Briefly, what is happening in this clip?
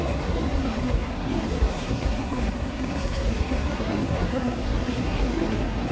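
Freight train cars (autoracks and boxcars) rolling past close by: a steady heavy rumble with wheels clattering over the rails and brief high wheel squeals now and then.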